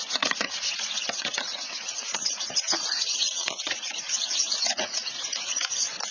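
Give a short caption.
A large mass of European goldfinches: a dense, unbroken crackle of many small high chirping calls mixed with fluttering wings.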